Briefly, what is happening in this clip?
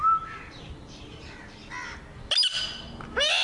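Indian ringneck parrot calling: several loud, sharp screeches spread through, with quieter short warbling whistles in between.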